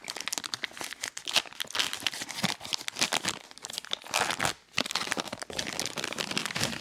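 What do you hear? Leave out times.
Plastic wrapper of a Lucky Charms Treats cereal bar crinkling and tearing as it is opened and handled.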